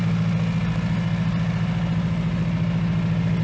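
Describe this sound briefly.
1971 John Deere 3010's four-cylinder gasoline engine running at a steady idle.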